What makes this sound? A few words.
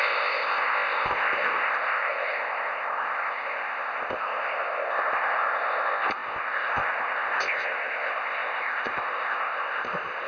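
turboprop aircraft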